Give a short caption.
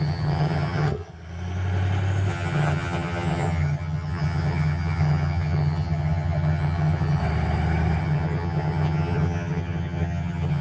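Hummer H1 engine working under load as the truck crawls through deep mud, its pitch rising and falling with the throttle.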